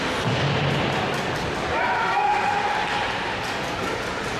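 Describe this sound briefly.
Ice hockey game heard from the stands: several high-pitched voices calling out in short bursts over steady rink noise, with sharp clacks and thuds of sticks and puck striking the ice and boards.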